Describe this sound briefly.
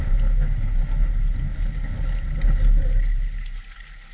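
Outrigger boat's engine running steadily under heavy wind and water noise.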